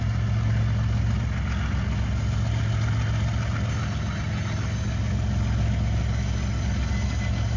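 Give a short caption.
Freight diesel locomotive engines running with a steady deep rumble.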